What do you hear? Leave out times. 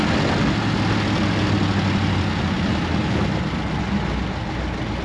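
Ford 59AB flathead V8 with straight pipes running under way, heard from inside the cab.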